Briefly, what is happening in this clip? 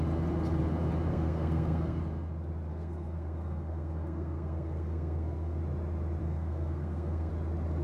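Steady low drone of a Boeing 737-800 airliner's cabin and engines.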